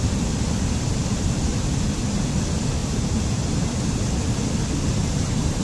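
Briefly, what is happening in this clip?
Mountain stream rushing over boulders and small cascades.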